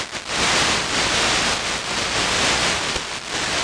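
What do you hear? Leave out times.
Loud, even hiss of static from an analog 5.8 GHz FPV video receiver's audio channel, the sound of a weak or lost radio signal.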